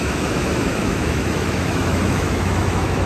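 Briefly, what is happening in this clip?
Steady rushing noise of sea surf, with wind buffeting the microphone in uneven low rumbles.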